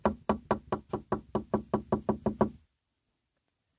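Rapid, even knocking on a door, about five knocks a second for nearly three seconds, then it stops.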